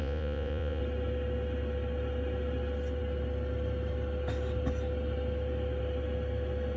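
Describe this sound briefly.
Diesel night heater fitted under a camper van running steadily, heard inside the cabin: a constant low rumble with a steady hum, and a few faint clicks.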